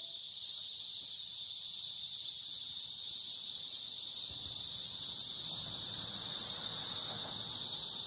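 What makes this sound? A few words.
cicada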